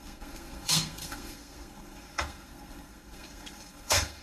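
Three sharp knocks from pliers working at a rust-seized part of an antique percussion pistol clamped in a bench vise, the first and last loud and the middle one fainter.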